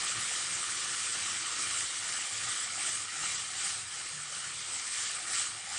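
Tamarind water sizzling in a hot kadai, poured over sautéed ginger and green chillies, as a steady hiss. From about three seconds in, a wooden spoon stirs it and the sizzle grows uneven.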